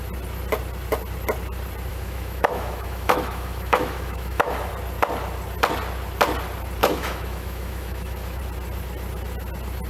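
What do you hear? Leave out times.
About eleven hammer blows on a timber-frame beam, driving it into its joint: three lighter taps.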